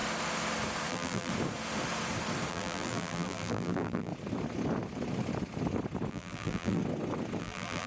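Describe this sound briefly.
Willys CJ6 jeep engine running steadily, driving the front-mounted PTO winch as it works the cable.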